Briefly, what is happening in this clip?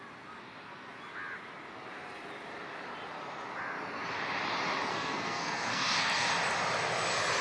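Twin-engine jet airliner on landing approach passing low overhead.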